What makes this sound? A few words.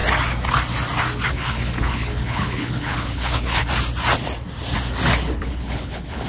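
curry comb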